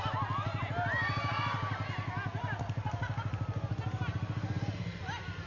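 Crowd voices calling and chattering over a small engine idling steadily, its low firing pulses even throughout; the engine's note shifts slightly about four and a half seconds in.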